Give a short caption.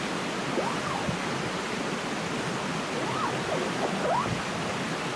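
Steady rush of a mountain stream, with a few faint chirps.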